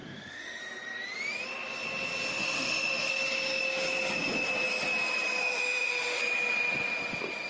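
Jet turbine of a T-38 Talon scale model jet spooling up for takeoff: a high whine climbs in pitch over the first two seconds, then holds nearly steady as the jet rolls down the runway.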